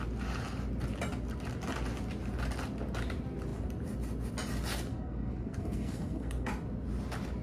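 Knife cutting a romaine lettuce heart on a plastic cutting board: irregular crisp cuts and light taps of the blade on the board.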